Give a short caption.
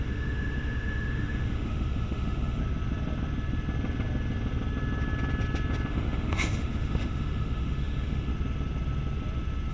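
Helicopter turbine and rotor noise heard from inside the cabin: a steady low rumble under a constant high turbine whine.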